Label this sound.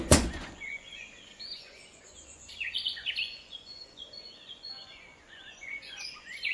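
rooster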